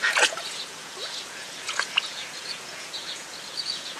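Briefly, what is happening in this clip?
Ducks quacking.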